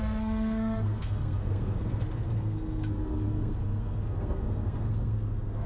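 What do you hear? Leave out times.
Mazda RX-8's two-rotor Wankel engine, with a home-made long-tube exhaust and Borla silencer, under full throttle.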